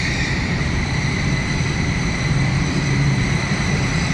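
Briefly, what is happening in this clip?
Hitachi Rock double-deck electric regional train pulling into the platform and slowing, with a steady low rumble.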